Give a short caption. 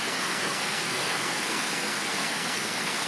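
Creek water rushing steadily over small rock ledges and cascades.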